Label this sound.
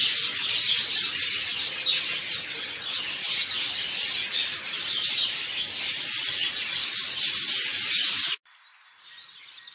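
crickets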